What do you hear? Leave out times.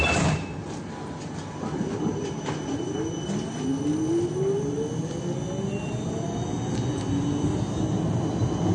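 Siemens Combino Plus tram.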